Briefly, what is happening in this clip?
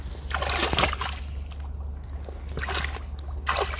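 Rubber wellington boots wading through shallow water, a splash and slosh with each step, about five steps.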